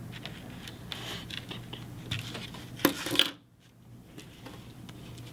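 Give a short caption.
Scattered clicks and clacks of hand tools (scissors and wire strippers) being worked and set down on a wooden tabletop while thin wire is stripped and bent.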